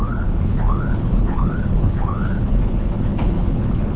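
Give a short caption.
Running engine and road rumble of a bus, heard from inside while it drives through city streets.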